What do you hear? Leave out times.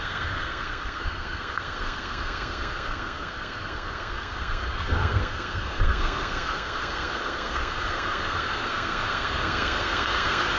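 Alpine whitewater river rushing around a kayak, heard from a camera mounted on the boat.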